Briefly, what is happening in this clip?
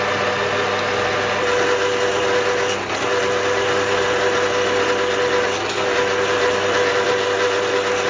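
Metal lathe running while a twist drill in the tailstock chuck bores through a spinning steel bar: a steady machine hum with the drill's cutting noise.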